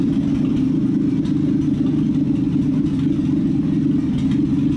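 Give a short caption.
Buick 3.8-litre V6 from a VN/VP Commodore running at a steady idle, just fired up out of the car with no exhaust fitted past the bare manifolds.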